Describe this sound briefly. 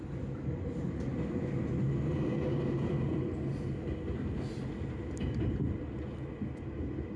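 Fukushima Kotsu Iizaka Line electric train running, heard from inside the passenger car.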